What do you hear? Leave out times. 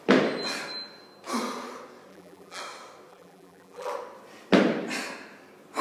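Hard, rhythmic breathing of a kettlebell lifter working an 18 kg kettlebell.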